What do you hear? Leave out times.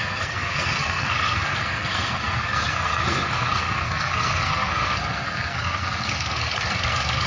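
Diesel tractor engines running as the tractors haul loaded trolleys over rough ground.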